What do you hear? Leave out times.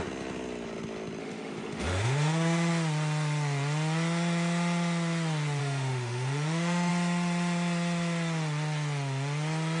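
92cc Farmertec G660 two-stroke chainsaw on a chainsaw mill, ripping lengthwise through a thick cherry slab at full throttle.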